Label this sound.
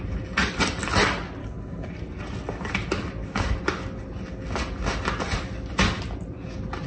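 paper bag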